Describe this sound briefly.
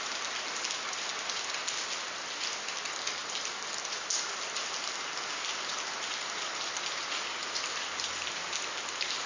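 Steady rain falling on paved ground, with many close drops ticking sharply through the even hiss.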